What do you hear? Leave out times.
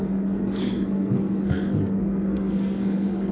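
A steady low hum over a constant hiss, as from a running appliance.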